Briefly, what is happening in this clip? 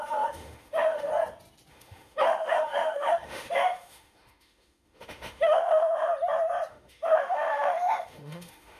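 Dogs barking in play.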